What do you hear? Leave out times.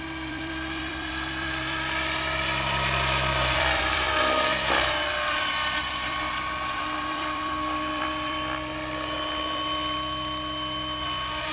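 Radio-controlled Protos Max V2 electric helicopter in flight: the motor and gears whine steadily under the swish of the rotor blades.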